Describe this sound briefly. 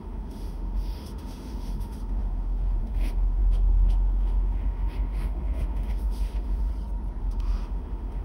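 Pen tip scratching and ticking on paper in short, irregular strokes as Chinese characters are handwritten, over a faint steady hum.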